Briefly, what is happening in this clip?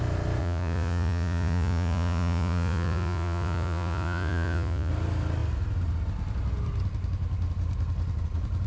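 Can-Am Outlander 1000 XMR ATV's V-twin engine running hard in mud.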